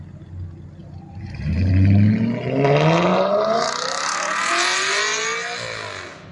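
Audi RS5 pulling away hard: engine idling, then revving up in rising pulls, each followed by a drop in pitch as it shifts up, about three times, loudest as it launches and fading as it drives off.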